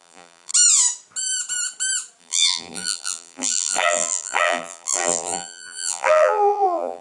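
A Samoyed chewing a rubber squeaky toy: a run of short, high squeaks starting about half a second in, mixed with the dog's own short howls that fall in pitch, the loudest about three and a half, four and a half and six seconds in.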